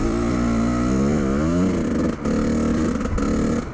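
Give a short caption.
Kawasaki KX100 two-stroke dirt bike engine being ridden hard, revving up and down with the throttle so its pitch keeps rising and falling.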